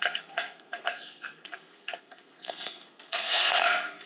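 A non-genuine DeWalt-style 24 V cordless drill-driver driving a self-drilling screw into a galvanized steel square tube. A few light clicks and taps come first, then about three seconds in the drill runs in one short, loud burst of under a second.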